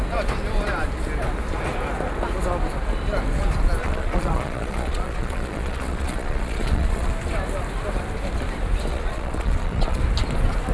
Footsteps, Very large number of tourists to and from after, Binaural recording, Zoom H6+ Soundman OKM II